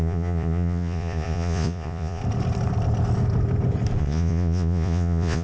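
Boat's outboard motor running steadily at trolling speed, with a short knock about two seconds in and another near the end.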